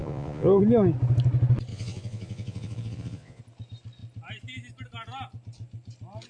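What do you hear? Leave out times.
Motorcycle engine idling with an even pulse.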